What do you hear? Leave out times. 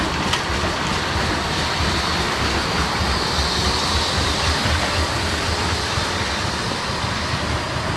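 A Flexity 2 electric tram running past on street track: wheels rolling on the rails and a motor whine.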